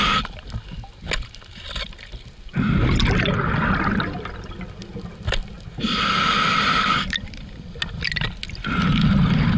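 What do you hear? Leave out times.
Scuba regulator breathing underwater: a short hissing inhale through the regulator.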